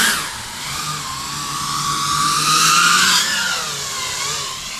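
7-inch FPV quadcopter on eight-blade propellers (DALPROP folding blades on 3D-printed hubs) whining in flight, its pitch rising and falling with the throttle and loudest about two and a half seconds in. Near the end a lower motor hum joins in.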